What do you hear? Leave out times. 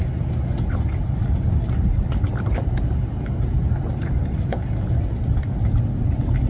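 Ambience at anchor: a steady low rumble with scattered small splashes of water lapping against the hull.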